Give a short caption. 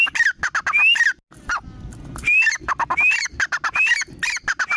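Grey francolin (teetar) giving its loud territorial call.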